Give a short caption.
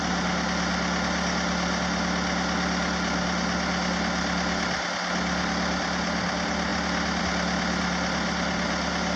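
1998 Case 580 Super L backhoe's diesel engine running steadily at idle.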